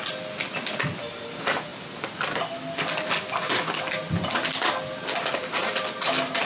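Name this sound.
clicking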